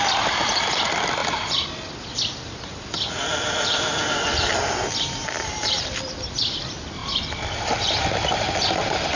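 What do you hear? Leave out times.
Radio-controlled tracked loader driving over dirt: its electric drive gearing whines while the tracks clatter with rapid clicking.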